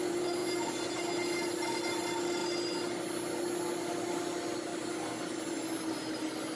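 Grizzly CNC router's spindle running, its 1/2-inch straight bit cutting a 3D roughing pass in MDF: a steady whine over an even machine noise that cuts off suddenly at the end.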